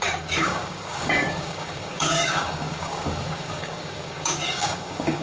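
Spatula scraping and knocking against a non-stick wok as thick chicken-feet curry is stirred, in separate strokes about a second apart with a quick cluster of scrapes about four and a half seconds in.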